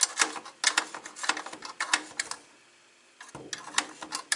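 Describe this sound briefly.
A hand wrench tightening the bolt of a drum lug bracket, making quick runs of metallic clicks.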